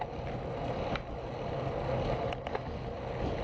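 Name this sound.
wind noise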